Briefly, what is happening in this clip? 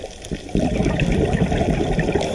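Scuba diver breathing through a regulator underwater.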